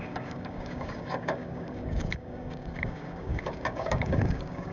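Scattered knocks, clicks and rattles of fishing gear being handled in a small boat while a hooked fish is brought alongside, over a faint steady hum. There is one sharp click about two seconds in, a dull thud near the end and another sharp click right at the end.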